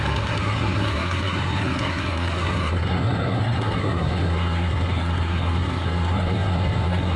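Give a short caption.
Stihl chainsaw cutting through a log.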